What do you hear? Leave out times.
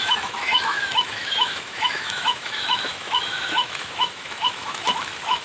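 A small animal calling steadily.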